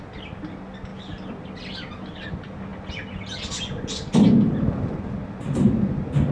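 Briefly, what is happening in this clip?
Budgerigars chirping in short, scattered high calls.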